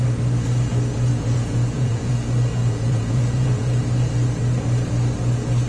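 1953 Hobart 20-quart planetary mixer running, a loud steady electric-motor hum with a fast, even pulsing as the attachment turns in the bowl.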